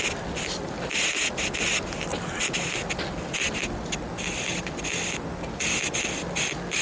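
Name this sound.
footsteps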